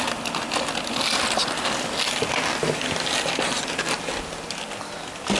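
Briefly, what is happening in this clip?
A Shih Tzu digging with his paws inside a fabric storage ottoman, scratching and crinkling a bag in irregular bursts.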